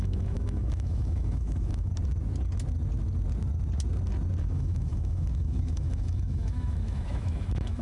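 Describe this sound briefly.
Car cabin noise while driving: a loud, steady low rumble of engine and road noise, with a few light clicks.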